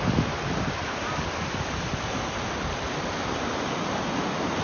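Sea surf washing against a rocky shore, a steady rush of water, with a brief low rumble in the first half second.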